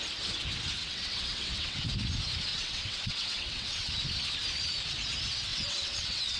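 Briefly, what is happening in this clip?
A large flock of swallows calling overhead: a dense, steady chatter of many short, high chirps. A few low rumbles come through.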